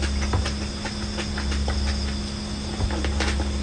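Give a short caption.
Close-up chewing of a mouthful of fresh herb leaves: irregular crisp crunches and wet mouth clicks. A steady low hum runs underneath.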